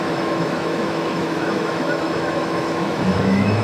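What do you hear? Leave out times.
8x4 CNC router cutting plastic sheet: a steady rushing machine noise with a constant high whine, while the axis drive motors hum in pitches that rise and fall over and over as the gantry speeds up and slows down through its moves.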